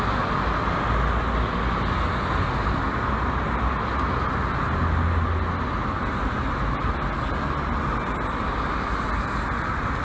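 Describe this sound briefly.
Street traffic: cars driving past on a town road, heard as a steady road noise through a low-quality phone microphone.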